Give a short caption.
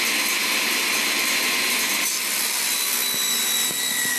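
Jet CTAS-10 cabinet table saw ripping a 3/4-inch cherry board.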